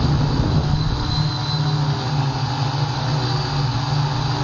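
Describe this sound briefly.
Hexacopter's electric motors and propellers running steadily at close range, a constant whirring with a thin high whine, with wind buffeting the microphone as a low, uneven rumble.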